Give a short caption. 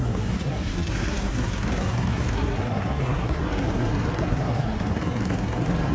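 Racing go-kart's small engine running hard at speed, heard from on board the kart, with wind rushing over the microphone. The engine note stays steady.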